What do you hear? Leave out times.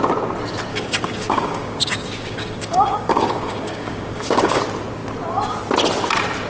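Long tennis rally on a hard court: racquets striking the ball.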